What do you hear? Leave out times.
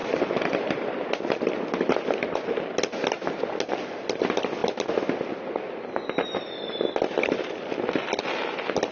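Many fireworks and firecrackers going off at once across a city: a dense, unbroken crackle of bangs and pops.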